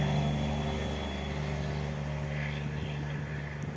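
AS01 service railcar running light and pulling away, a steady engine drone with track rumble that slowly fades as it recedes.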